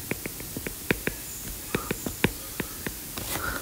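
A stylus tapping and stroking on a tablet's glass screen while handwriting words: a string of faint, irregular light clicks.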